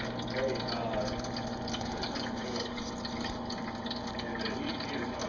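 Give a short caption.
A cat eating raw ground lamb from a glass dish.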